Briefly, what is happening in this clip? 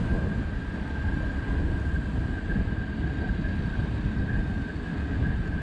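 Road traffic on a busy city boulevard: cars passing with a steady low rumble of engines and tyres.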